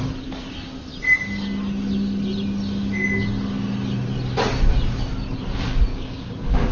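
Kittens moving about on a laminate floor: soft scuffs and taps of small paws in the second half, with two short high peeps in the first half over a low steady hum.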